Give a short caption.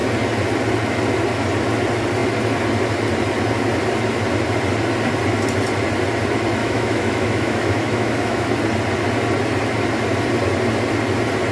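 Steady whirring hum of a kitchen fan running without change.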